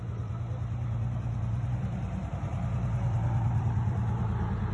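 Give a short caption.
Vintage double-decker bus engine running steadily with an even low beat.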